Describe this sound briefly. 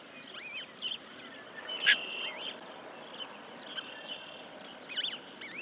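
Osprey chicks peeping in many short, thin, high chirps while the adult feeds them.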